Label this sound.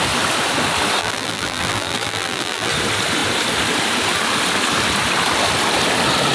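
floodwater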